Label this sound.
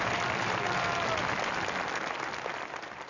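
audience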